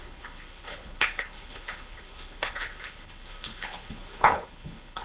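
Hard plastic clicks and knocks of 3/4-inch PVC pipe and threaded adapters being handled and pushed together, a few sharp taps scattered over the seconds, the loudest about four and a half seconds in.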